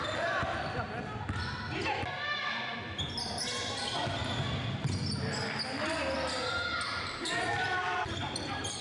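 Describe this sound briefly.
Live sound of a basketball game in a gym: a basketball bouncing on the hardwood court as it is dribbled, with players' voices calling out, all echoing in the large hall.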